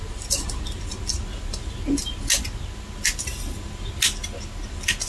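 Small craft scissors snipping off excess plastic film around a die-cut paper number: a handful of faint, sharp snips spaced irregularly, about a second apart.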